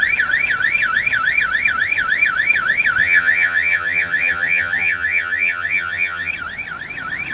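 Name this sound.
car alarm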